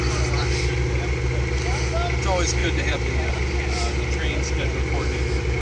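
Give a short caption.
A steady low engine drone with a fast even pulse, with people's voices talking indistinctly over it now and then.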